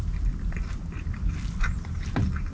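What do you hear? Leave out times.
A person chewing and biting into a slice of pizza close to the microphone: irregular small crunches and clicks, over a low steady background rumble.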